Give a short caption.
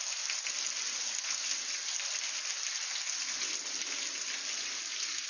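Heavy rain pouring down steadily, a dense, even hiss that does not let up.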